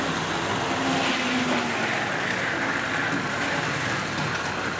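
Model railway train, a Class 31 locomotive model hauling coaches, running along the layout's track: a steady rushing noise of motor and wheels on the rails, with a low motor hum that fades out about two seconds in as the train moves away.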